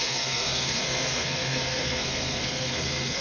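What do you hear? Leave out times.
Hydrogen-oxygen glassworking torch hissing steadily on a quartz tube turning in a glass lathe, with a low steady hum underneath.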